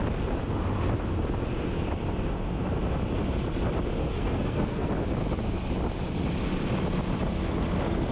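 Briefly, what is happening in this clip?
Steady wind buffeting the microphone of a moving vehicle, over a continuous rumble of road and traffic noise.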